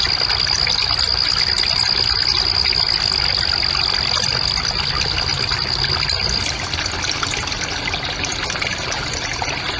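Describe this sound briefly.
Brook water trickling and splashing steadily through a beaver dam.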